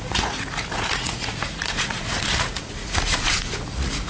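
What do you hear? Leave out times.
Sheets of paper being handled and shuffled on a table: scattered crinkling rustles and small clicks and knocks, over a low steady hum.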